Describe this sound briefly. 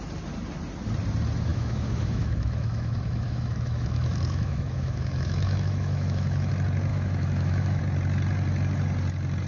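Old belt-and-pulley farm machine running off a tractor's PTO shaft, with a steady mechanical hum of engine and machinery.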